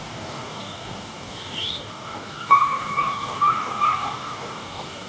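Deer hounds baying on a drive, one long drawn-out cry starting about two and a half seconds in. A single short rising bird chirp comes just before it.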